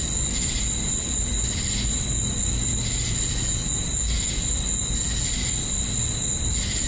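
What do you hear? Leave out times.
Crickets chirping at night.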